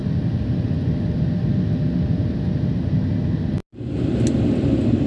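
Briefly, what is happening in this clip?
Steady rumble of a jet airliner's engines and airflow heard inside the cabin in flight.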